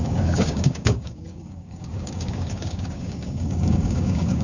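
A steady low rumble on the boat, broken by a sharp knock about a second in, as a freshly landed jack is handled on the deck.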